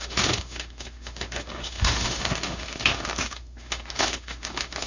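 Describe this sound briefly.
Clear plastic bag crinkling and rustling as plastic model-kit parts trees are handled and drawn out of it, with sharp irregular clicks of the plastic sprues knocking together.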